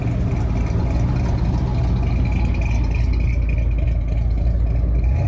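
Early-1960s Chevrolet sedan's engine running with a steady low rumble as it rolls slowly past close by at low speed.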